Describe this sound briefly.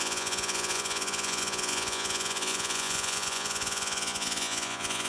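Small two-stroke gas engine of a large-scale RC car, choke off, making several short sputtering start attempts.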